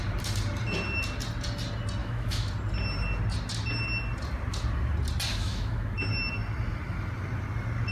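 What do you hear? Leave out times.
Kalley robot vacuum running across a hard floor: a steady motor hum and brush noise, with scattered clicks and knocks and repeated short high beeps, often in pairs.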